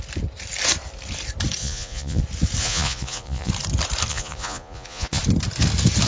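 The wrapping of a Lindt Excellence chocolate bar being torn open and unfolded by hand: continuous crinkling and tearing with dull knocks from handling, stopping suddenly near the end.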